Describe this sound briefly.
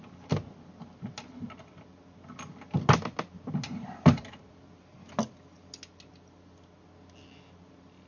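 Clicks, taps and light knocks of a brass rifle cartridge and metal reloading tools being handled at a single-stage reloading press, with the cartridge being taken out and measured in a caliper.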